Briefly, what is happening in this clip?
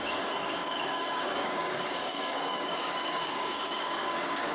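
Loud, steady mechanical noise with a high, metallic whine in it, starting suddenly.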